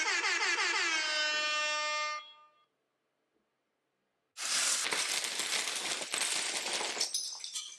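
A clattering cascade of plastic Lego bricks spilling onto a hard surface, dense at first and thinning into scattered clicks before it stops. Before it, a separate pitched sound drops in pitch, then holds for about two and a half seconds and cuts off.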